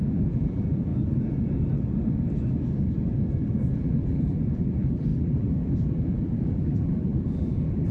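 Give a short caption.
Airbus A320 cabin noise in flight after takeoff: the engines and airflow make a steady, deep drone, with a faint steady whine above it. Heard from a window seat over the wing.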